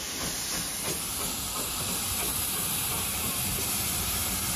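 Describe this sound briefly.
Steam locomotive with steam hissing and regular sharp clicks, growing steadily louder as it draws closer.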